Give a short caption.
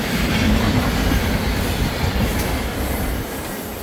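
Mumbai suburban electric local train running along the track, heard from inside the coach as a loud, steady noise of wheels and carriage.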